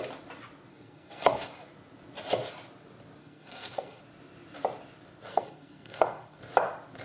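Kitchen knife chopping a shallot on a bamboo cutting board: separate taps of the blade on the wood, a second or so apart at first, then quicker, about two a second, in the second half.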